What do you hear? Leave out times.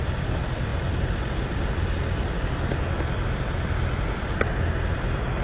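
Semi-truck's diesel engine running steadily.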